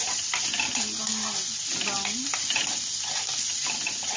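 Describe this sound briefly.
Chopped onion, garlic and ginger sizzling as they fry in oil in a pan.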